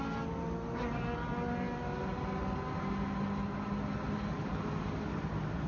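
2005 Subaru WRX STI's turbocharged EJ207 flat-four pulling hard down a straight, heard from inside the cabin, its pitch climbing steadily with a brief dip about half a second in. Tyre and wind noise run underneath.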